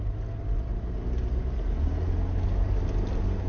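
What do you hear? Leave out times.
Land Rover Discovery 200Tdi's turbodiesel engine and drivetrain heard from inside the cabin while driving off-road on a dirt track: a steady low rumble, with the engine note rising and falling as the revs change.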